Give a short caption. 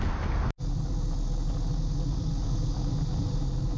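Road traffic and wind noise picked up by a camera on a moving bicycle, steady and loud. It is cut into several clips.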